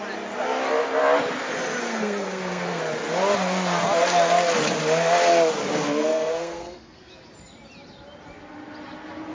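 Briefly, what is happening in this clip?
A Ferrari F430's V8 engine revving hard up a hill-climb course, its pitch rising and dropping as it shifts gears.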